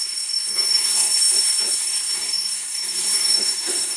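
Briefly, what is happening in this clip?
A metal slotted spoon stirring and scraping thick semolina halwa in an aluminium karahi.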